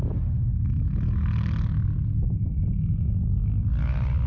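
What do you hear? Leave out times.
Vehicle engines rumbling steadily.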